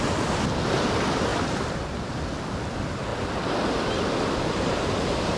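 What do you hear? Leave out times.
Ocean surf breaking and foaming against shore rocks: a steady rushing wash of water.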